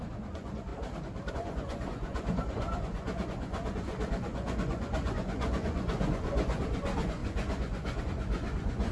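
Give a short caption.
Double-headed narrow-gauge steam train running uphill, heard from an open carriage window: wheels clattering over the rail joints and the engines working, growing steadily louder.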